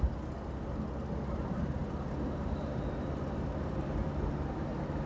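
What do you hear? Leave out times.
1964 Ford Thunderbird's 390 V8 with four-barrel carburettor, heard from inside the cabin while driving: a steady engine drone under road and wind noise.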